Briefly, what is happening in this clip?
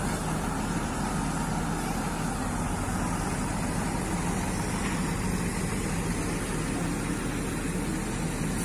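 Heavy diesel engines running steadily: a JCB backhoe loader and a TATA tipper truck, as the backhoe tows the mired truck out of the mud on a rope.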